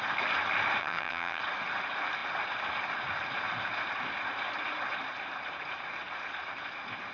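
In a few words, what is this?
applause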